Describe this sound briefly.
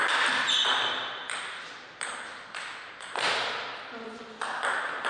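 Celluloid-type table tennis ball struck back and forth by rubber-faced paddles and bouncing on the table.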